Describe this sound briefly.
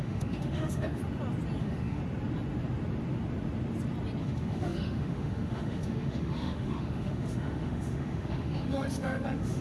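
Steady cabin noise of an airliner in flight: a constant low roar of the engines and rushing air, unchanging throughout.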